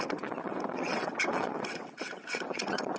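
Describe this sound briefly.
Ratchet wrench clicking in quick back-and-forth strokes as a rusty tow bar bolt is wound undone, with a dense rasping noise under the clicks.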